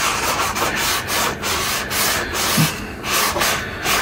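Damp craft sponge rubbed back and forth over a photo transfer on canvas, a faint steady scrubbing as it wets and lifts away the paper from the dried glue. One brief low sound stands out a little under three seconds in.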